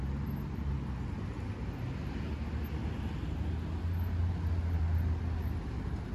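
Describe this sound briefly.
Street traffic.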